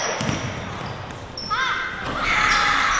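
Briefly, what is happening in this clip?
Basketball game sounds in an echoing gym: a basketball bouncing on the hardwood floor, players and spectators calling out, and a few sharp knocks.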